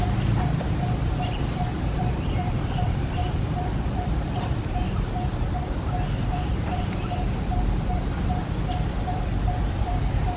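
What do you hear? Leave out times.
Outdoor animal sounds: a single-pitched note repeated rapidly and evenly throughout, over a steady high hiss.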